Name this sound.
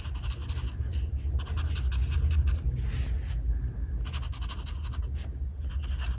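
marker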